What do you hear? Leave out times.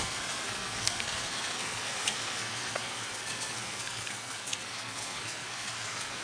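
Steady rain falling on a wooden deck, with a few sharp ticks scattered through it and a low steady hum underneath.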